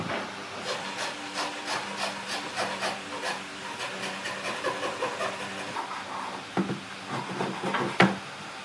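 Pine boards being handled and fitted together: a run of quick light knocks and scrapes of wood on wood, then a few heavier knocks, the sharpest just after seven and a half seconds in.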